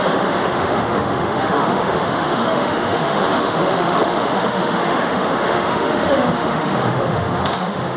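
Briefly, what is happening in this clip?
Air rowing machine's flywheel fan whooshing under hard, fast strokes.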